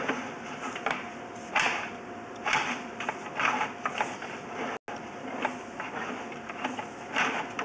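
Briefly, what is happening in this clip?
Sewer inspection camera's push cable being fed down the line.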